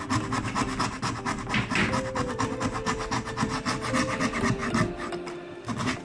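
Hand scraper scraping an old shellac finish off a wooden surface in rapid repeated strokes, quieter toward the end.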